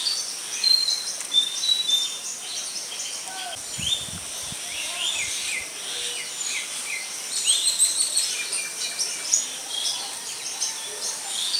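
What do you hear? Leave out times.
Many birds chirping and twittering, short high calls in quick succession over a thin steady high tone.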